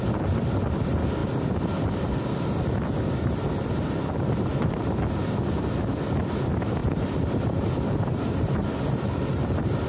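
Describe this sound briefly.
Outboard motorboat running steadily at speed while towing a tube, with heavy wind buffeting on the microphone and the rush of the wake.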